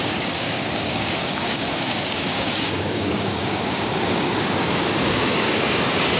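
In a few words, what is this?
fountain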